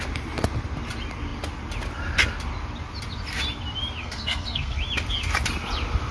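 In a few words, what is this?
bird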